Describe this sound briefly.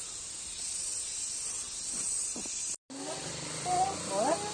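A steady, high insect drone.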